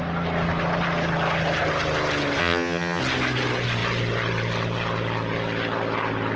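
Propeller aircraft engine droning as the plane flies past. Its note drops in pitch a little over halfway through, and it fades out near the end.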